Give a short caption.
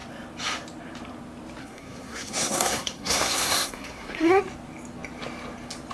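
A person slurping hot, spicy malatang broth from a spoon and blowing out hissing breaths against the heat.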